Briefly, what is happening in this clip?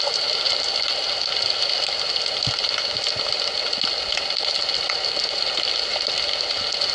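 Underwater ambience.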